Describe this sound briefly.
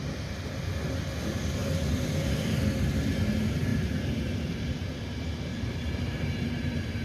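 ÖBB Nightjet sleeper train passing at slow speed.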